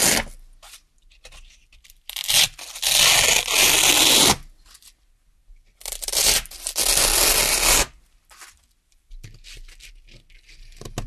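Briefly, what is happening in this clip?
Round hook-and-loop (Velcro) patches slowly peeled off a Velcro-covered board: a crisp, crackly ripping.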